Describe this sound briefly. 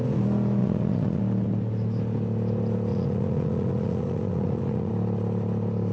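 Yamaha R7's parallel-twin engine through a Toce full-system exhaust while riding.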